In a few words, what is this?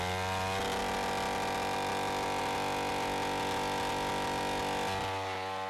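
pit bike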